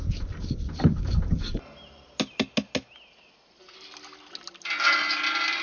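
A knife scraping and cutting on a fish on a cutting board, then a few sharp clicks. From about four and a half seconds in, water pours steadily into a metal bucket.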